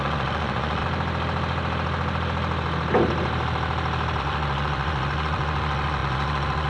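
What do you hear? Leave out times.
Dynahoe 160 backhoe's engine running steadily while the front loader bucket is raised and lowered on its hydraulics.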